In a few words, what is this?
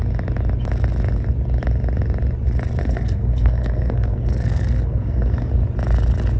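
cat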